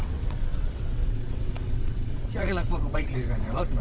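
Car engine and road rumble heard inside the cabin of a Ford car on the move, with a steady engine hum setting in about a second in. Voices talk briefly near the end.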